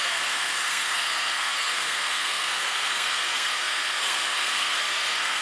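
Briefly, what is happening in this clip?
Safety valves of the LNER A4 Pacific steam locomotive 60019 Bittern blowing off.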